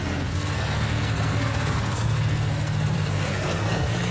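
Race truck's diesel engine running steadily at low revs as the truck rolls slowly past.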